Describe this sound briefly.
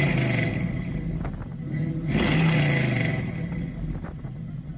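LS1 V8 of a 1969 Camaro revving in two surges, its pitch falling away after each.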